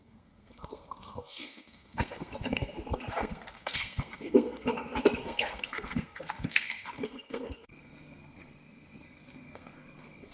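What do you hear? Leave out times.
Close-miked eating of crispy fried chicken: crunching through the fried coating, with wet chewing and lip smacking.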